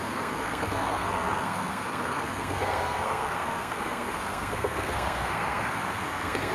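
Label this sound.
horse hooves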